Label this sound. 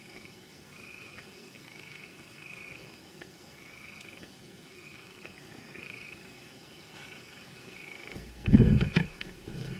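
frog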